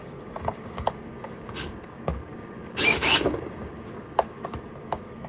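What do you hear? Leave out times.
Small plastic clicks of an RC transmitter's toggle switches and buttons being worked, scattered irregularly.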